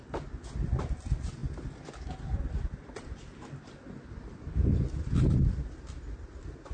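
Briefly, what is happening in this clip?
Scuffs, knocks and handling rumble as a person clambers up onto a low brick wall.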